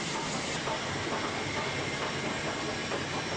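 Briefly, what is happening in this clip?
BR Standard Class 2 2-6-0 steam locomotive 78022 on the move, heard from its footplate: a loud, steady mix of steam hiss and wheels clattering over the rail joints.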